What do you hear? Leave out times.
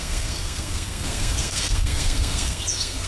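Small garden birds chirping and calling now and then, faint, over a steady low rumble.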